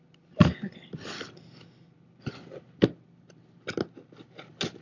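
Cardboard box and its wrapping being handled and pried open by hand: scattered knocks, taps and clicks with brief crinkling rustles, the loudest knock less than a second in.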